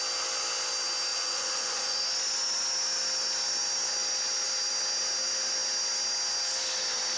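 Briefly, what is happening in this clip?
Dirt Devil handheld vacuum running steadily, its brush nozzle sucking up sand and coffee beans; a steady high-pitched motor whine over the hiss of the suction.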